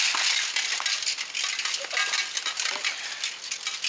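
Melee clatter: padded weapons striking shields and armour in rapid, irregular knocks, with metal armour clinking.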